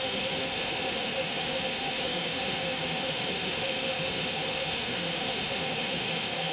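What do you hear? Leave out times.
Kitchen faucet running steadily, its stream splashing into a stainless steel sink.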